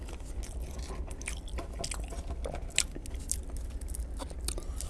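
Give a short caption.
Close-miked chewing of a mouthful of McDonald's french fries dipped in barbecue sauce: wet mouth clicks and smacks, many short sharp clicks in an uneven run.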